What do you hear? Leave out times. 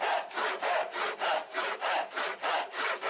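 Antique hand saw cutting a wooden board held in a vise, with quick, even back-and-forth strokes. Two spells of sawing with a short pause between them.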